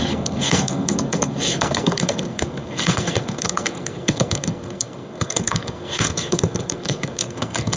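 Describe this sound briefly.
Typing on a computer keyboard: a run of irregular keystroke clicks.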